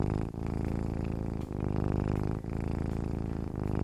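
A cat purring, a rapid rumbling pulse with a short break about once a second as it breathes in and out.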